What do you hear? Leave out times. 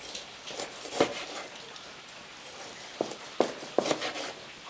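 Cleaver cutting through smoked cured pork onto a chopping board.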